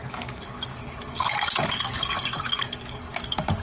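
Ice water splashing as a plastic cup scoops it from a tub and pours it over a glass bottle: one main splash about one and a half seconds in, then a few small drips and clicks.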